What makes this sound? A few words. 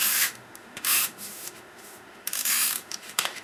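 paper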